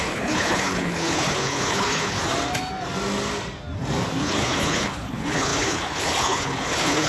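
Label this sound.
car engine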